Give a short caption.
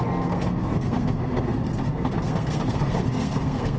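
Rally car engine heard from inside the cockpit under hard acceleration, its pitch repeatedly rising through each gear and dropping back at the shifts.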